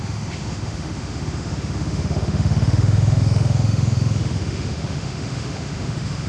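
A motor vehicle's engine passing by: a low hum that grows louder to a peak about three seconds in, then fades away.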